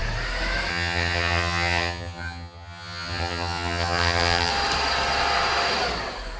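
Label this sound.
vehicle engine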